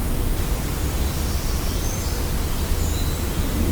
World Listening Day - Woodland Ambience with birdsong, wind rustling in trees, jet passing overhead.
18 July 2010, 17:01